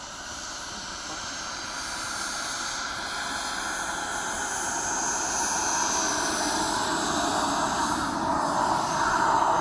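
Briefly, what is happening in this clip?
Model Grumman F9F Cougar jet's turbine running as the model rolls and taxis along the runway toward the listener, getting steadily louder.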